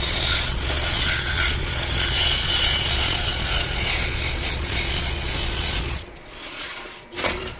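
Scroll saw running with a steady motor hum, its reverse-tooth blade cutting fretwork in thin wood. The saw stops suddenly about two-thirds of the way through, and a single short click follows about a second later.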